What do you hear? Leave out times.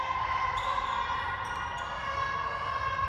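Handball game sounds on a sports-hall court: the ball bouncing and thudding on the floor and players' feet on the court.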